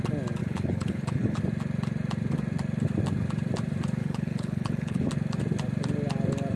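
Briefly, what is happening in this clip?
Hooves of a Sindhi crossbred mare clip-clopping on asphalt as she trots pulling a two-wheeled cart, over a steady engine hum from the following vehicle.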